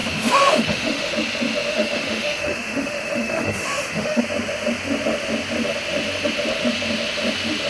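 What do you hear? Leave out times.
Prusa i3 MK3S+ 3D printer running, its stepper motors buzzing and chattering as it prints several small cylinders one after another.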